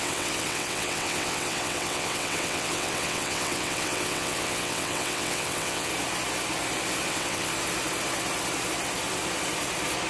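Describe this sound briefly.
Large band sawmill ripping lengthwise through a long log of dry hardwood: a loud, steady sawing noise from the blade and its drive, unbroken throughout.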